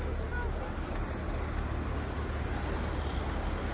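Busy city street ambience: steady road traffic noise with a constant low rumble, and faint voices of passers-by.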